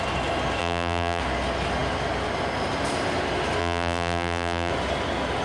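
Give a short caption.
Diesel locomotive hauling a meter-gauge passenger train slowly over yard points and curves: a steady running noise.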